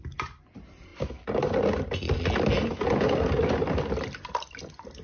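Water splashing and sloshing as a hand swishes a toy car through a tub of soapy water, lasting about three seconds, after a few light clicks of handling the toy.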